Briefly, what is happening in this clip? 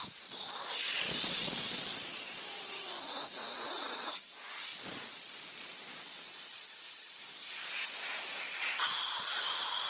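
Compressed-air blow gun hissing loudly as its jet is aimed at a face and mouth.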